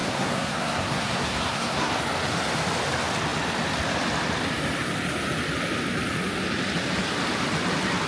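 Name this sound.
waterfall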